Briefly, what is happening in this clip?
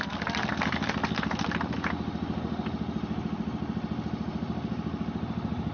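A small engine idling steadily with a fast, even pulse.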